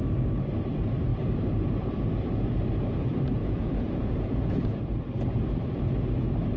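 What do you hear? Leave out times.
Steady road noise inside a car cabin at expressway speed, a continuous low rumble with a faint steady whine above it.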